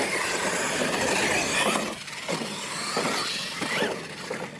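A pair of Losi LMT electric R/C monster trucks launching and accelerating away on dirt: high drivetrain whine and tyre noise, loudest for the first two seconds, then fading as they pull away.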